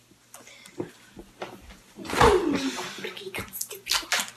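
A PVC pipe with a duct tape grip, swung and knocking against something: one loud thump about halfway through with a short falling tone after it, and a few lighter knocks around it.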